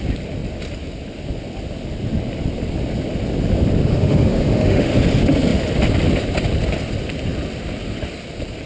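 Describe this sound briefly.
Wind buffeting a helmet-mounted camera's microphone, mixed with the rumble of mountain bike tyres on a dirt trail during a fast downhill run.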